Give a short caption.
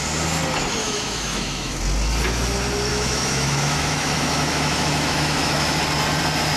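Mack LE garbage truck's engine revving up and down to drive the hydraulics as the Wittke front-loader arms lift a container over the cab, tip it into the hopper and lower it again, with a hydraulic whine rising and falling.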